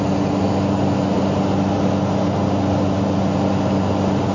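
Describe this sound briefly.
Airplane engines in cruise heard inside the passenger cabin: a steady, unchanging drone, a low hum of even tones over a constant hiss.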